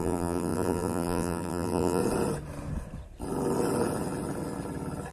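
Large Kangal shepherd dog growling deeply at another dog: two long growls with a short break about two and a half seconds in.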